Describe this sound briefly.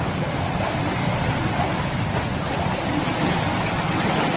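Motor vehicles driving through deep floodwater: motorcycle and car engines running with a continuous splashing and sloshing of water.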